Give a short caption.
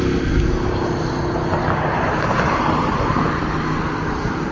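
Road traffic at a city intersection.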